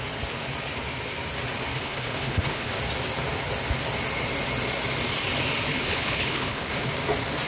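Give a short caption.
Spinach, mixed vegetables and chicken sizzling in a pot as they are stirred with a wooden spoon, with a few sharp knocks.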